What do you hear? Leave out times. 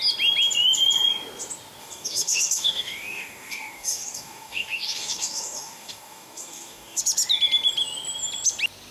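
Songbirds calling and singing: a run of varied high chirps, short trills and whistled phrases.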